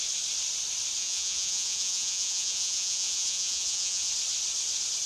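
Steady insect chorus: a dense, high-pitched shrilling that holds level without a break.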